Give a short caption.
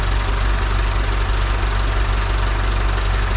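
Renault 70-34 tractor's diesel engine running.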